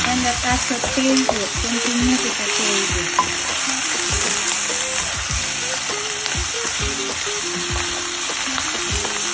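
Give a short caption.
Pork ribs and sausages sizzling in a frying pan of sautéed onion, carrot and celery, stirred with a wooden spoon that knocks against the pan now and then.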